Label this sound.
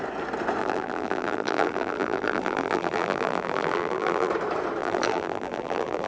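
street noise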